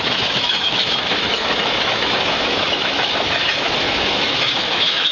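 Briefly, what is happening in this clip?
1935 Caterpillar Forty crawler tractor's four-cylinder gasoline engine running steadily.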